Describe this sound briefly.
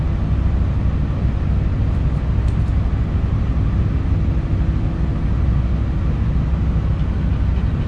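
Steady low hum and rumble of machinery running inside a mobile dog-grooming bus, with a faint steady tone through it. A few faint clicks, likely from grooming scissors, come now and then.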